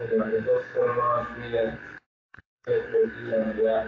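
A person talking over a video-call audio link, with a steady high-pitched hum underneath. The audio cuts out completely for about half a second just past the middle.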